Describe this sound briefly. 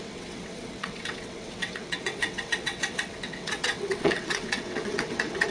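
Miso being stirred into hot soup in a stainless steel saucepan, with many small clinks of the utensil against the pot. Later the pot is tipped and the soup is poured into a ceramic bowl: liquid splashing and pouring, with occasional knocks of metal on the bowl and counter.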